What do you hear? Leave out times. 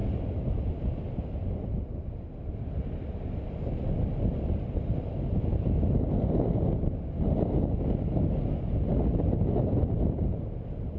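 Airflow buffeting the microphone of a harness-mounted camera as a paraglider climbs on a tow line.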